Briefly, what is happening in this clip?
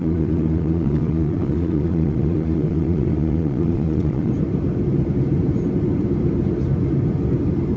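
Steady cabin noise of a Ryanair Boeing 737-800 in flight: its two engines and the rush of air, heard from inside as a deep, even rumble that does not rise or fall.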